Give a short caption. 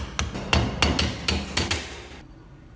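Angle grinder whirring steadily as its disc grinds down the rusty iron padlock's rivet heads.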